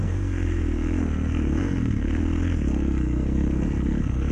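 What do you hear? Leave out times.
Off-road rally motorcycle engine running under the rider, heard from a helmet-mounted camera.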